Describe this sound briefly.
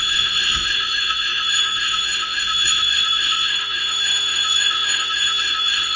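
Electric warning bell of a Russian level crossing ringing continuously and evenly, signalling that a train is approaching.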